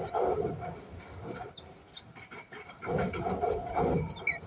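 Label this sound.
cockatiel chick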